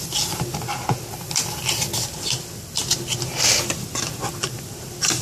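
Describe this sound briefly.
Stiff cardboard pages and flaps of a lift-the-flap board book being handled: flaps lifted and folded back, giving an irregular string of dry clicks, taps and rustles.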